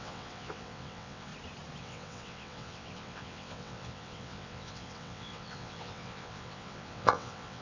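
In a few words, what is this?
stirring sauce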